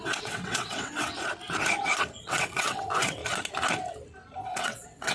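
Scales being scraped off a rupchand (silver pomfret) by rubbing the fish against the edge of a curved floor-mounted blade (bonti). It makes a run of quick rasping strokes, about two to three a second, with a short pause about four seconds in.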